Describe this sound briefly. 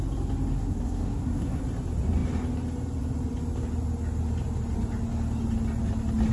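Diesel engine of a single-deck bus heard from inside the passenger saloon as it drives along, its pitch rising and dropping back in steps several times as it speeds up and changes gear. A few brief knocks or rattles are heard along the way.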